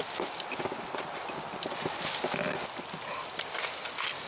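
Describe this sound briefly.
Small cucumbers clicking and knocking against a glass jar as they are pressed in by hand, with some rustling of herb leaves.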